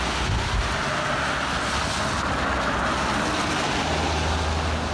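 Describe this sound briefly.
Streetcar and car traffic passing on a rain-soaked street.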